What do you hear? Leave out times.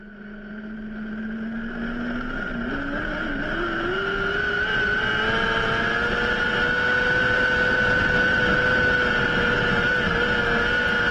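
600cc micro sprint car's motorcycle engine heard from on board.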